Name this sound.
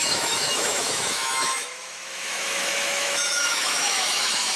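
angle grinder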